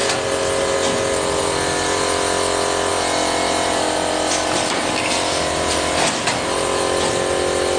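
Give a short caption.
PLC-controlled automatic lathe running steadily, a constant machine hum with a few sharp clicks along the way.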